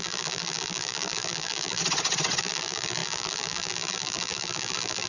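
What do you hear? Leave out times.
Antique treadle sewing machine stitching fast and evenly, a rapid needle clatter of free-motion embroidery stitches filling in a leaf.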